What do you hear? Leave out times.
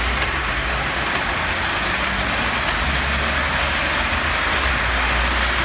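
OO gauge model Class 47 diesel locomotive and its coaches running along the layout track: a steady rolling hiss and low rumble with faint clicks, growing slightly louder as the train passes.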